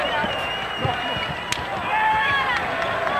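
Arena crowd murmuring through live basketball play, with short squeaks of sneakers on the hardwood court in the middle stretch and a single sharp knock about one and a half seconds in.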